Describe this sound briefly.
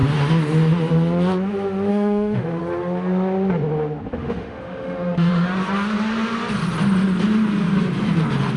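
Rally car engines running hard through a tight bend, the pitch repeatedly rising under acceleration and dropping on each gear change and lift-off.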